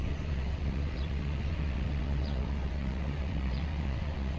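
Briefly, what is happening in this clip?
Steady outdoor background rumble and hiss.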